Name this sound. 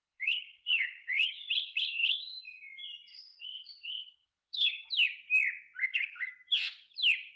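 leafbird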